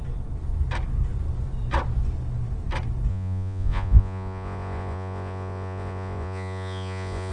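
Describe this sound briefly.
Water being sucked out of a glass jug through a rigid Yankauer suction tip.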